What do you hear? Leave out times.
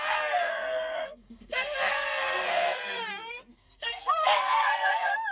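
A small white-and-tan terrier howling along with a woman's voice, in long wavering notes broken by short pauses.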